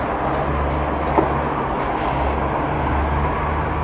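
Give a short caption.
Steady city street and traffic noise picked up from a moving bicycle, with a constant low rumble.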